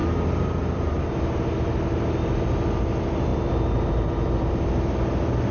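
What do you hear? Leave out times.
Wirtgen asphalt milling machine running, heard from the operator's platform: a steady mechanical drone.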